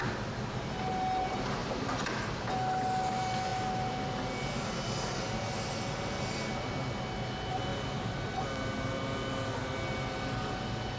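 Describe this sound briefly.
A forklift running, a steady hum with a high whine over it, while its forks work under a stripped forklift chassis.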